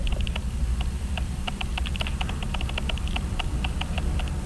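Rapid, uneven light clicks, several a second, like keys being typed, over a low steady hum.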